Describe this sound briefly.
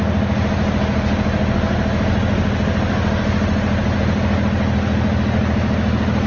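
Steady, loud drone of a steel rebar hot-rolling mill's machinery at the cooling bed and roller table, a low hum of several steady tones under a noisy wash.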